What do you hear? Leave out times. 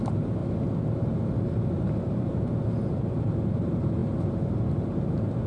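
Steady low rumble of a distant engine, with a faint hum over it and a few faint clicks.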